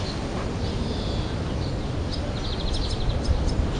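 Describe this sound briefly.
Barn swallows calling: short high chirps and twittering, with a few buzzy, rattling notes.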